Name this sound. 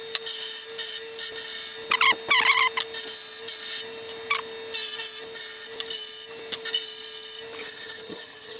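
bench grinder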